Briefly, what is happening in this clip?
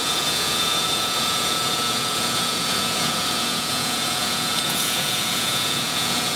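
Mattison surface grinder running under power, with a steady mechanical rush and several high, steady whining tones from the wheel spindle and drives, unchanged throughout.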